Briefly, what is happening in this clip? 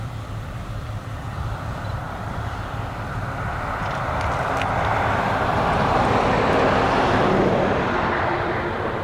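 Case IH 9120 combine harvester working as it cuts wheat: a steady low engine drone under a rushing mechanical noise from the header and threshing.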